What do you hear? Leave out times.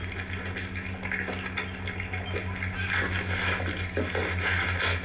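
Dingo mother and pups feeding on meat: scattered crackling and rustling of chewing and movement over a steady low hum.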